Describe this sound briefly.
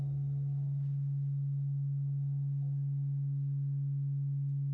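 Amplified cello holding a single low drone note, steady and loud.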